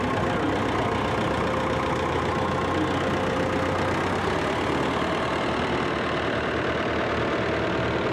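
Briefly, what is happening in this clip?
Vintage tractor engines running steadily as the tractors drive slowly past, the nearest a red Massey Ferguson.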